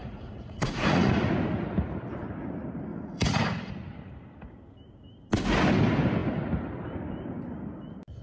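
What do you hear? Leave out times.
5-inch canister firework shells fired from a mortar one after another.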